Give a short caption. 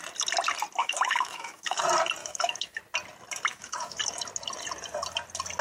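Hot hemlock-needle tea poured in a thin stream from a pot into a perforated stainless steel strainer basket, faintly trickling and dripping through the holes.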